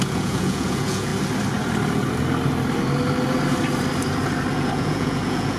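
4x4 off-road vehicle's engine running steadily as it crawls along a rough forest track, with a few faint clicks over it.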